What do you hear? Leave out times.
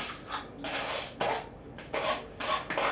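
Irregular scraping and rattling as washed green grams (ndengu) are put into an electric pressure cooker's pot, in short uneven bursts.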